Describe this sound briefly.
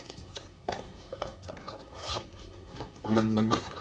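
Handling of a small white cardboard box as its tuck flap is opened: scattered clicks, taps and rustles of paperboard.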